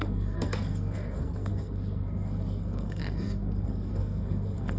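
Scissors cutting through a printed paper card: a few faint, scattered snips as a small picture is trimmed out.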